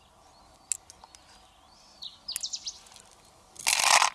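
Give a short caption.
Rural outdoor sounds: birds chirping and chickens calling.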